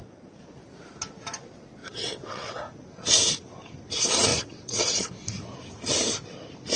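A man slurping steaming-hot noodles off chopsticks: five short, sharp slurps with breaths between, starting about three seconds in.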